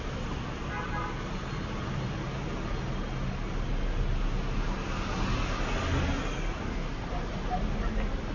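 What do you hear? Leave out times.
City street traffic: a steady rumble of passing vehicle engines.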